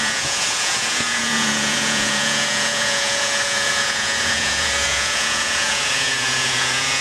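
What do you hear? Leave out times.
Handheld electric angle grinder running continuously while its disc grinds and sands monkeypod wood, a steady grinding hiss with the motor's pitch wavering up and down.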